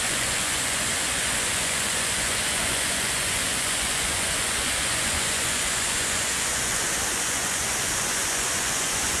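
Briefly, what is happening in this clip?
Large waterfall pouring onto rocks close by: a loud, steady rushing of falling water that holds even throughout.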